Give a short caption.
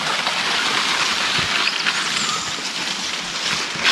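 Footsteps knocking and scuffing over stones along a forest stream, with a few sharp knocks, over a steady rush of running water.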